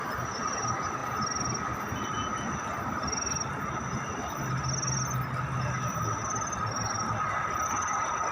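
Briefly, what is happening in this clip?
Crickets chirping at night.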